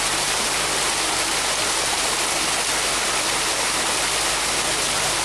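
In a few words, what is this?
noise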